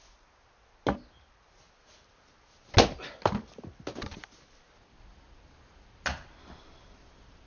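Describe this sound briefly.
Firewood being split with an axe on a chopping block.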